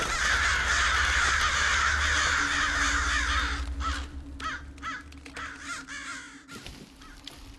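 A sudden loud burst of many crows cawing together, dense for about four seconds over a low rumble, then thinning into separate caws that fade. A steady low tone sets in about two and a half seconds in.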